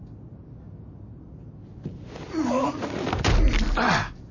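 A man's dying groan, with a loud heavy thud about three seconds in as his body falls back onto a seat.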